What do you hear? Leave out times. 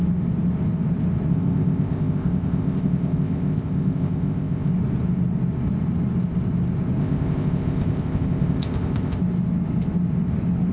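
Cabin noise of an Airbus A350-900 taxiing: its Rolls-Royce Trent XWB engines at idle give a steady low hum with a fainter, higher steady tone. A few faint clicks are heard along the way.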